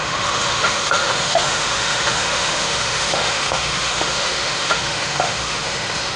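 Onions frying in oil in a nonstick pan, sizzling steadily, as mashed soaked chana dal is tipped in and spread with a spatula, with a few light clicks of the spatula against the pan.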